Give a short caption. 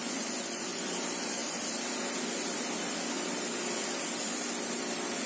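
High-speed tissue-paper jumbo roll slitting rewinder running steadily at about 800 metres per minute: a continuous machine noise with a strong high hiss over a low hum.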